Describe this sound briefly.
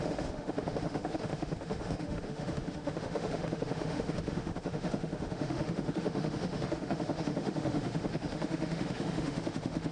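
Helicopter hovering overhead, heard from close beneath it on the hoist cable. Its rotor beats rapidly and evenly over a steady engine drone, holding at one level throughout.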